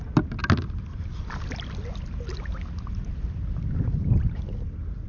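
Water splashing and dripping around a stand-up paddleboard as it is paddled on calm water, with two sharp knocks about half a second in and a swell of low water sound around four seconds in, over a steady low rumble of wind on the microphone.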